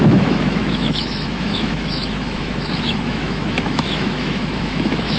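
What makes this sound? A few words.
bird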